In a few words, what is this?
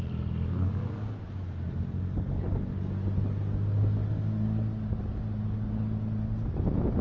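tuk-tuk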